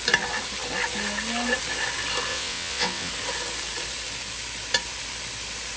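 Diced potato, carrot and zucchini frying in olive oil in a steel pot, a steady sizzle, while a metal spoon stirs them. The spoon clinks sharply against the pot a few times.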